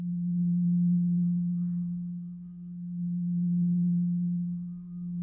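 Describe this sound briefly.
Frosted crystal singing bowls ringing, dominated by one deep steady tone with a fainter higher overtone.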